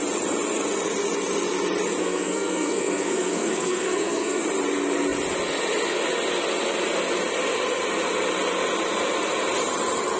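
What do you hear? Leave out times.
Electric mini stone grinder (flour mill) running steadily, its 2.2 kW single-phase motor driving the grinding stone as it mills wheat into flour: a loud, even, continuous grinding noise.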